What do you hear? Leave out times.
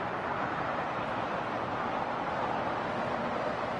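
Airbus A380's four jet engines at takeoff thrust, a steady roar that slowly grows louder as the airliner accelerates down the runway.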